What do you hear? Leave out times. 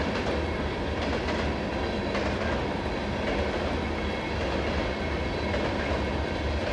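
A freight train of empty tank cars rolling steadily past, a constant rumble with the clickety-clack of wheels over rail joints.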